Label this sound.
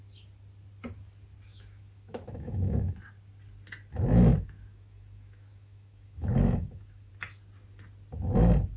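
washing machine motor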